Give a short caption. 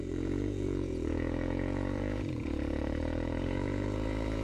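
Honda TRX250EX Sportrax quad's single-cylinder four-stroke engine being ridden hard, its pitch repeatedly rising and falling as the throttle is worked.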